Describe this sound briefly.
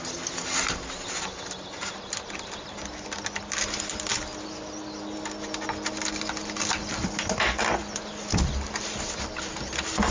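Handling noise from working on a foam radio-controlled airplane on a wooden table: scattered knocks, taps and rustles as the foam airframe and tools are moved about.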